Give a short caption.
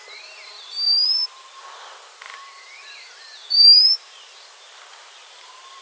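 White-capped redstart calling.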